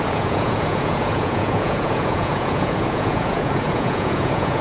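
Steady in-cab drive noise of a 1968 International Harvester 1100D pickup under way at road speed: its 345 V8 running with a low hum under even road and tyre noise.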